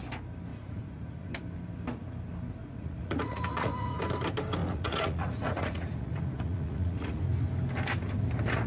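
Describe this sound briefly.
Epson LX-300+ dot-matrix printer being handled: a few light clicks.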